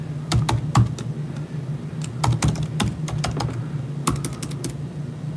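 Typing on a computer keyboard: short, irregular runs of key clicks with pauses between them, over a faint steady low hum.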